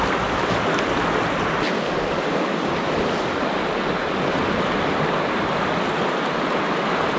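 Steady rushing of a shallow river current flowing over a gravel bed.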